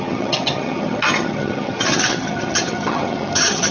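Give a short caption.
Irregular metal clinks and clanks on a stainless steel work table.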